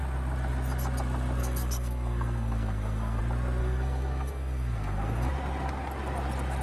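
Heavy diesel engine of earthmoving machinery running steadily, its pitch dipping briefly about four and a half seconds in, with faint clicks a second or two in.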